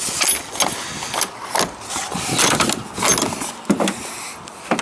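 Galvanized steel Compostumbler tumbling composter clanking and rattling as its metal drum and latched lid are handled and worked open, a series of about eight sharp, uneven metal knocks.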